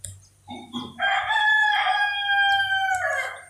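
One long bird call with a crow-like shape: it starts about a second in, is held steady for nearly three seconds, then tapers off.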